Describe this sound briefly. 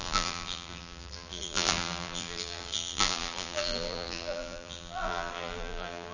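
Badminton play echoing in a large sports hall: sharp cracks of rackets hitting the shuttlecock, footfalls, and short high squeaks of court shoes on the wooden floor, with voices of players in the background.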